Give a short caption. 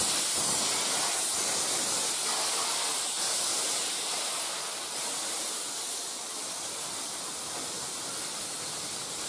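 NZR JA-class steam locomotive JA 1271 hissing loudly with escaping steam as it pulls out past.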